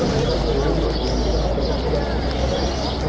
Recorded audio while we waiting for the intercity bus, in the bus stop next door to the local hospital and the market.
Brazil, 4 April 2014